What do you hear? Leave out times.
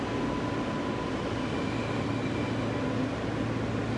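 New York City subway train, an R143, running along the track: a steady rumble of wheels and motors, with a faint whine that slides slowly up and down in pitch.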